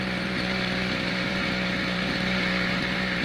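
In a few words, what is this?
brush cutter engine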